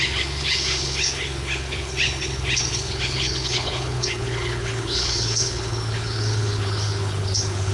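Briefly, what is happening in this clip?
Wild songbirds singing and calling: many short, high chirps and trills from several birds overlapping, with a steady low hum underneath.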